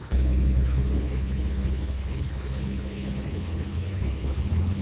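A low engine rumble with a steady hum of several tones, starting abruptly a moment in and running on steadily.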